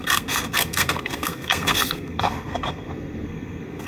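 Scissors snipping up the side of a paper cup: a quick run of sharp snips for about two seconds, then a few more, spaced out and fainter.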